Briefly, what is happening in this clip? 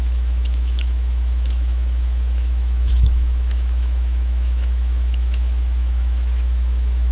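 Small scattered clicks and crinkles of a yanggaeng's wrapper being peeled open by hand, over a steady low hum.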